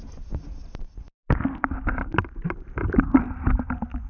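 Muffled water sloshing and splashing around a camera held just under the surface beside a largemouth bass being returned to the water, with many short knocks and a low rumble. The sound cuts out completely for a moment about a second in.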